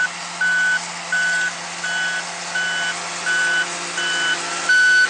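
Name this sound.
wheel loader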